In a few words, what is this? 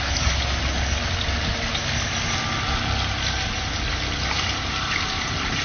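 water splashing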